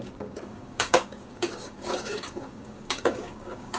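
Metal spoon clinking and scraping against the rim and side of a pressure cooker as curry is stirred: a handful of sharp clinks at irregular intervals, some in quick pairs.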